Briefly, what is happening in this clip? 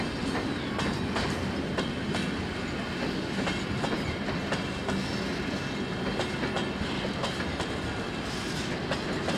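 Freight train of covered hopper cars and boxcars rolling past close by: steel wheels clacking over the rail joints in an uneven stream of knocks over a steady rumble.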